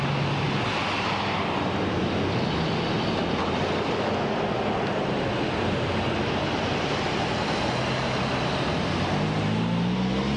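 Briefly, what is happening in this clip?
City street traffic.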